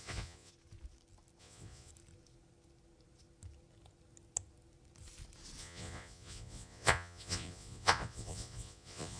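Small, sharp clicks and light rustling from handling tiny pocket-watch parts with tools and gloved hands. Two louder clicks come about a second apart, around seven and eight seconds in.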